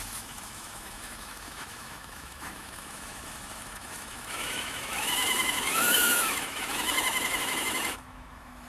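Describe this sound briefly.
Electric motor and gear drive of a Traxxas TRX-4 Ford Bronco RC crawler whining, its pitch rising and falling with the throttle as it crawls over sand.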